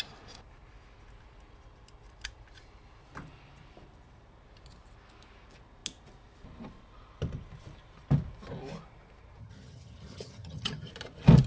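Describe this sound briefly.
Clicks and knocks of a 6x9 speaker, spacer and wiring being handled against a truck's metal door.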